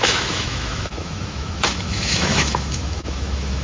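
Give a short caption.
A blade whacking green wood: about seven sharp chops at uneven intervals as side branches are lopped off a sapling being trimmed into a cane pole.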